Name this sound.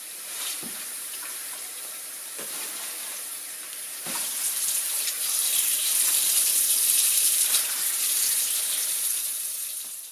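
water tap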